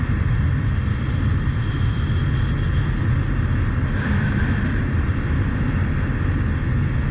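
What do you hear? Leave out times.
Honda CT125 Trail's single-cylinder engine running at a steady cruise, mixed with wind rushing over the microphone and tyre noise on a gravel road.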